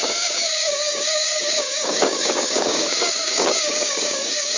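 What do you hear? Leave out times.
Small angle grinder with a sanding disc running steadily while it sands a wooden beam: a high, even motor whine over a rough grinding hiss.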